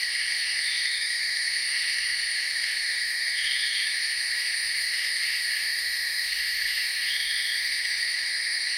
Soundscapes > Nature
Night Insects in September - Midwest US (loop)
Night chorus recorded after midnight in rural northern Indiana. Crickets, katydids, and (I think some) cicadas can be heard. Recorded with a Tascam Portacapture X6 using internal mics. Some EQ'ing applied, loops seamlessly.
crickets, ambient, ambiance, summer, chorus, bugs, nature, indiana, insects, cicada, ambience, midwest, field-recording, rural, x6, portacapture, pond, night, seamless, tascam, cricket, forest, woods, katydid